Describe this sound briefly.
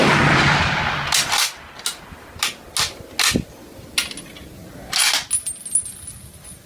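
A single rifle shot from a 1943 Remington M1903A3 .30-06 bolt-action rifle.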